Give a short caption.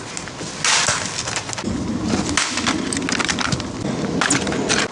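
A series of sharp, irregular cracks and snaps, more than a dozen, spaced unevenly with some in quick pairs.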